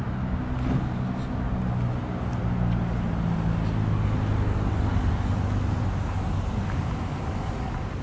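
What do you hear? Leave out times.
City road traffic: a heavy vehicle's engine runs low and steady, with passing traffic noise.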